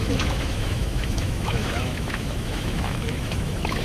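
Low rumble of wind on the microphone, with scattered light clicks and rustling as a wet mesh weigh bag is handled over a plastic laundry basket.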